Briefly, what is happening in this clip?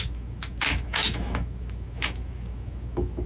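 Steel hand tools clinking on the cam retainer plate bolts of a Triumph Spitfire engine: scattered sharp metal clinks as a socket and extension are handled and fitted.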